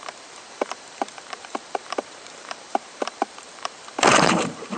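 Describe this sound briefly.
Band-powered speargun fired underwater.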